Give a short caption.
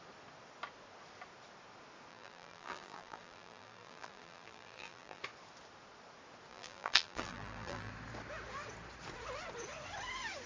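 Wooden flat-pack camp furniture knocking and clattering as it is unpacked and fitted together.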